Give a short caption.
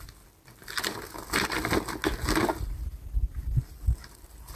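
Rustling and crinkling of a white woven plastic sack being handled, in irregular bursts with a few sharper clicks.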